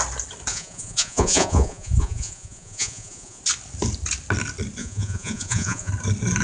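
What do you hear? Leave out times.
Knocks and clatter of cookware being handled.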